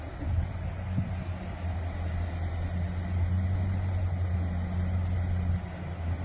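Scania truck's diesel engine running steadily at low revs as the truck reverses, spreading crushed stone from its raised tipper trailer. A steady rushing noise runs underneath.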